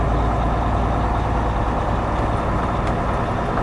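Semi truck's diesel engine running steadily as the truck rolls slowly, heard from inside the cab as a deep, even drone.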